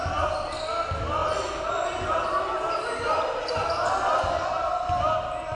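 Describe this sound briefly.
Basketball bouncing on a hardwood gym floor in repeated low thuds, with the voices of a crowd in a large hall.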